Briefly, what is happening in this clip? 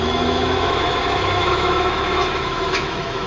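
Excavator's diesel engine running under changing hydraulic load while its Waratah saw/delimber head works, with scattered sharp knocks and cracks.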